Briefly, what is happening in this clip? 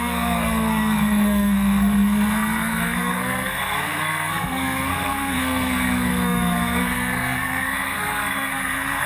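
Suzuki GSX-R 1000's inline-four engine at race pace on track, its pitch repeatedly climbing and falling as the rider accelerates, brakes and changes gear.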